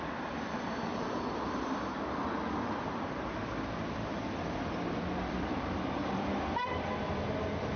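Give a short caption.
Steady road-traffic noise at a city intersection.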